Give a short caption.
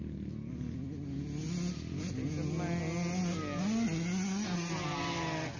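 Dirt bike engines running on a motocross track.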